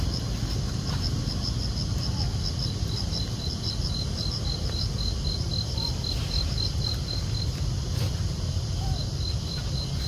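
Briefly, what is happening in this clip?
Forest insects chirping in a fast, even pulse with two high overlapping trills, over a steady low rumble of background noise. A few faint short rising calls come through now and then.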